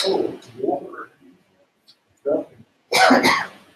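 A person coughing and clearing their throat in several short bursts, the loudest a quick double cough near the end.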